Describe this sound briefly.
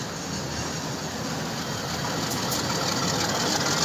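Diesel-electric shunting locomotive running at low speed with a tank wagon coupled on, its engine and wheels growing steadily louder as it comes up and passes close by.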